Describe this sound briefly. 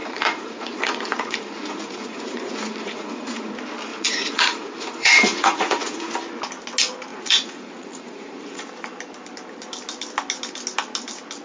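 Scattered clinks and knocks of a floor tile and hand tools against a hard tile floor as the replacement tile is set in place.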